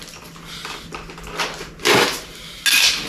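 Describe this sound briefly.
A metal scraper jabbing and scraping at the taped end of a cardboard box.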